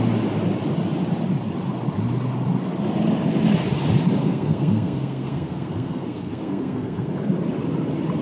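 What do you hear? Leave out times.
Personal watercraft engine running through breaking surf, its note rising and falling as it manoeuvres, over the steady wash of waves and spray. Wind buffets the microphone.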